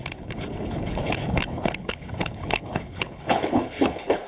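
Running footsteps on pavement and debris: a quick, irregular run of sharp steps, with a denser scuffing patch near the end.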